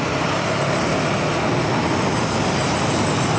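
Motorcycle on the move, heard from the rider's camera microphone: steady, loud wind rush with the bike's engine running underneath, and traffic on the road around it.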